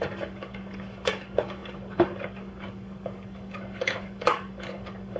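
Hard plastic accessory case being handled and turned over, with scattered, irregular clicks and knocks of plastic from its lid and latches.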